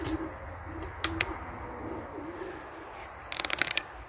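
Pigeons cooing in low, wavering calls, with two sharp clicks and then a quick run of crackling clicks about three and a half seconds in.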